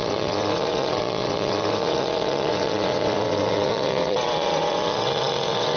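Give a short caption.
iBELL petrol chainsaw's two-stroke engine running steadily at speed.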